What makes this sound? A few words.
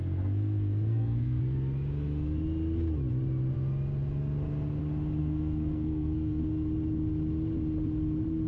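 UTV engine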